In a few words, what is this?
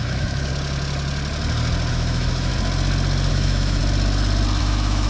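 tractor engine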